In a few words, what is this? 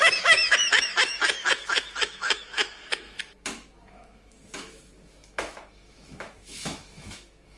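laughter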